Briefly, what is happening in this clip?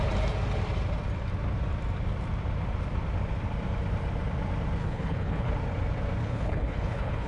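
Massey Ferguson 4215's 2.7-litre three-cylinder diesel engine running steadily.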